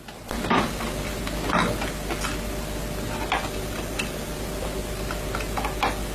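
Scattered light clicks and knocks from a restraint strap and its hook being handled and fastened under a wooden desk, a second or so apart with a quicker pair near the end, over a faint low hum.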